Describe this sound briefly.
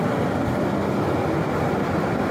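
A stopped electric train standing at the platform, its on-board equipment giving a steady low hum.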